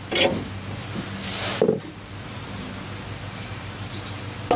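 Scraping and rustling of a rusty steering-linkage part being handled under the van, with a sharp click about two seconds in and another near the end, over a steady low hum.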